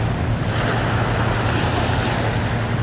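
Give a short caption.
Steady low drone of a boat engine under a wash of water and wind on the microphone.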